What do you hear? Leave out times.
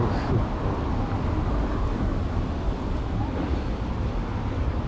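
Road traffic passing: a steady mix of car engines and tyre noise.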